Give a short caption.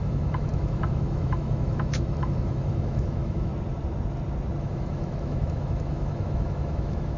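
Steady drone of engine and road noise inside a Kenworth T680 semi-truck cab at highway speed.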